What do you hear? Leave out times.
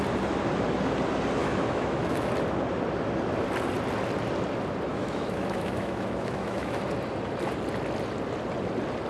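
Motorboat running through water: a steady rush of water and wind with a low, even engine drone underneath.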